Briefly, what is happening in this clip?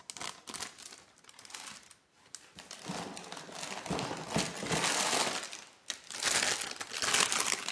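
Plastic packaging crinkling and tearing by hand in irregular bursts: stretch wrap pulled off a cardboard box and plastic bags of parts handled.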